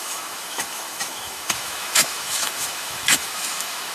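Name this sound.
digging tool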